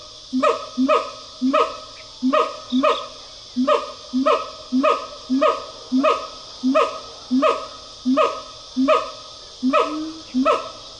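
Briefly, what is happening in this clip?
Siamang pair calling in duet.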